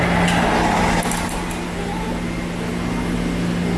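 A steady low mechanical hum, with a single sharp knock just after the start; the surrounding noise quietens about a second in.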